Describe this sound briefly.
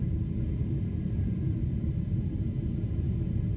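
Steady low rumble of an airliner's engines and rushing air, heard inside the passenger cabin on the descent to land, with a faint steady hum above it.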